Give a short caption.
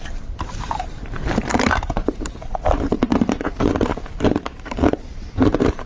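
Hard clear ice chunks being bitten and crunched between the teeth close to the microphone.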